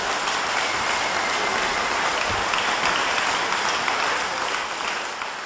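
Audience applauding in a concert hall just after a wind band finishes a piece. The applause is steady, then fades out near the end.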